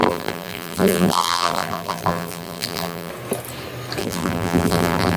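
Mealtime table sounds: a sharp clink of a utensil against a dish near the start, a short voice sound about half a second in, then faint scattered clicks of dishes and hands at the plate.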